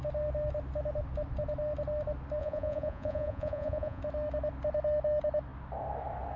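Morse code (CW) from an Elecraft KX2 transceiver's speaker on the 40-metre band: a clean tone keyed in dots and dashes, which is the transmit sidetone. About five and a half seconds in it switches to receive, giving a band of hiss with a fainter Morse signal coming through.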